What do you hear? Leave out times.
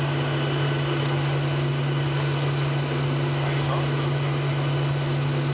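Cabin noise of a Boeing 737-700 taxiing: its CFM56 engines at idle and the air conditioning make a steady drone with a strong low hum.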